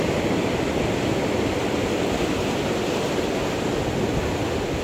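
Sea surf washing over and around rocky reef at the shoreline: a steady rushing wash of foaming water.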